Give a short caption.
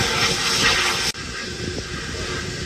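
Steady mechanical roar with a constant hum from industrial plant machinery.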